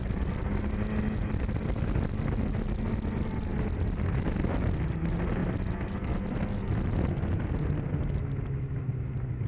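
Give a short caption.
2010 Polaris Rush 600 Pro-R snowmobile's two-stroke twin engine running on the trail, its pitch rising and falling with the throttle.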